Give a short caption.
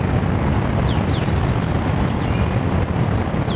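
Steady low outdoor rumble.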